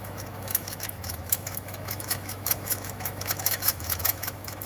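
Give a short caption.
Socket ratchet clicking in quick strokes as a spark plug is turned in the cylinder head of a Toyota Probox's four-cylinder engine.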